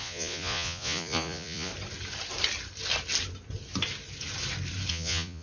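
Hands mixing and squeezing a moist grated potato and paneer mixture on a steel plate: faint, irregular squishing and rubbing.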